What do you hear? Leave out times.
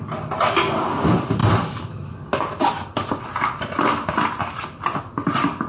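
Wooden spoon tapping and scraping a plastic food container, knocking chopped onion and garlic into a cooking pot.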